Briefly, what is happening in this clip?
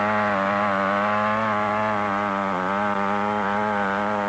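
Gasoline chainsaw running at high speed while cutting into a large tree trunk.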